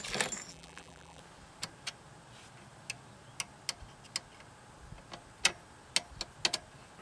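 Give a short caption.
Small metallic clicks and taps of bolts and mounting hardware being handled and fitted by hand into a generator's metal frame.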